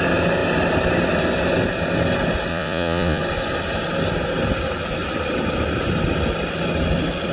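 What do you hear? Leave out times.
Kubota M6040SU tractor's diesel engine running steadily under load as its rear rotavator churns through wet mud. The sound grows slowly fainter as the tractor moves away.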